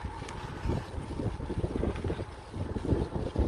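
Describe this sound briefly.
Wind buffeting the microphone of a camera riding along on a moving road bike, a gusty, uneven rumble.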